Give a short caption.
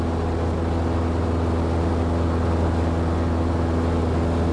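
Light propeller airplane's engine and propeller droning steadily at cruise, heard from inside the cockpit, with a deep hum and a constant pitch.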